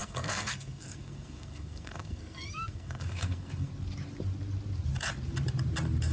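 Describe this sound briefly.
Cats curled up together purring.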